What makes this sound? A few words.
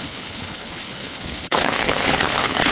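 dough slapping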